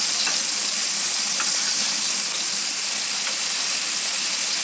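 Steady sizzling hiss from a Severin electric grill as dripped bacon fat burns on the hot surface below the grate, giving off smoke, with a few faint clicks.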